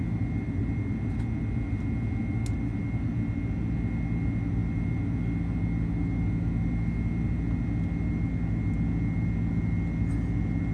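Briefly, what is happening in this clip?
Boeing 767-300 jet engines at climb power just after takeoff, heard from inside the cabin over the wing: a loud, steady low drone with a thin, steady high whine.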